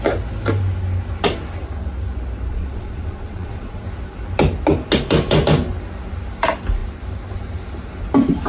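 A utensil knocking and clacking against a large frying pan as cabbage is stirred and turned: a few separate knocks, then a quick run of about six, then two more. A steady low hum runs underneath.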